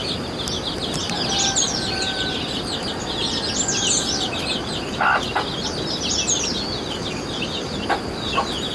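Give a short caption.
Domestic chicks peeping almost without pause, with a hen clucking a few times.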